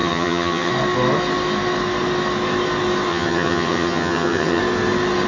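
Electric stand mixer running at medium speed, its wire whisk beating stiff-peak Swiss meringue: a steady motor hum with a constant whine.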